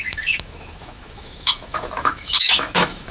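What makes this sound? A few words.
budgie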